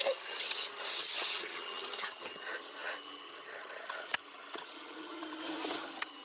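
Electric motor and propeller of a Durafly T-28 Trojan RC model plane in flight: a steady whine whose pitch shifts slightly about four and a half seconds in. A short rush of noise comes about a second in, and two sharp clicks come later.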